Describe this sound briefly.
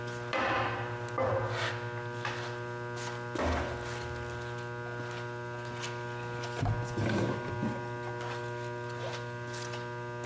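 Table saw running steadily with an even electric hum. Over it come several short, sharp bursts and clacks as sheet stock is fed across the table into the blade.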